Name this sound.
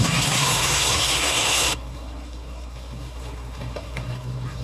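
hand mixer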